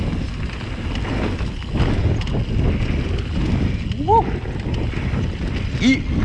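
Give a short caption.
Wind buffeting the microphone of a camera on a moving mountain bike, over the rumble of the tyres rolling along a dirt trail.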